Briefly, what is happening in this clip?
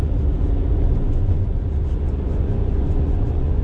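Fiat Ducato van's engine and road noise heard from inside the cab while driving, a steady deep rumble with an even engine hum.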